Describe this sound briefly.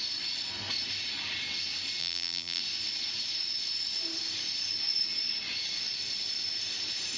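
Freight train running, heard from on board.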